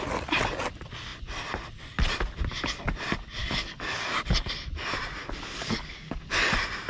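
A trail runner panting hard while descending fast, with quick footfalls thudding and scuffing on rock and loose gravel about twice a second.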